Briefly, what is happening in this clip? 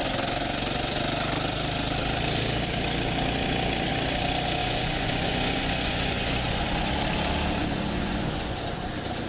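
Go-kart engine running right by the microphone, its pitch climbing and falling as the throttle is opened and lifted through the corners.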